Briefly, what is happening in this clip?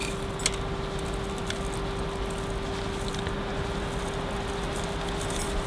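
Dry loose-leaf tea shaken from a glass jar into a stainless-steel infuser basket: light pattering and rustling of the leaves.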